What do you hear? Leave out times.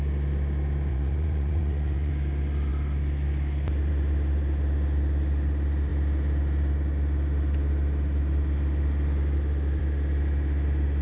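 An engine idling steadily, a deep constant hum that does not change.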